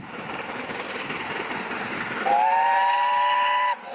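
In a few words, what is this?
steam train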